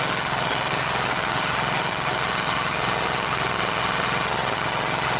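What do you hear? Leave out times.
John Deere LT150 lawn tractor's Kohler engine running steadily after its cylinder head gasket job.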